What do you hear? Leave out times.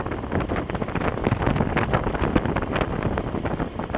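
Adventure motorcycle riding on a loose gravel road: wind noise on the microphone over a steady rumble of tyres, with a constant crackle of small ticks from the gravel.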